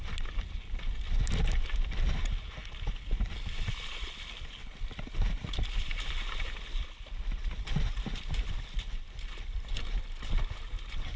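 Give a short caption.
Mountain bike ridden over a rocky, partly wet trail: the bike rattles and knocks over stones and the tyres crunch on gravel, under a low rumble on the camera microphone.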